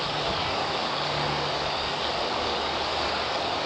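Fountain's arching water jets splashing steadily into the pool: an even rush of falling water.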